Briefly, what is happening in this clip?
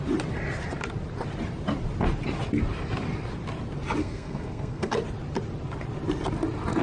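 Small wooden knocks, clicks and rubbing as a child's hands handle the wooden dollhouse's little hinged windows, scattered irregularly throughout.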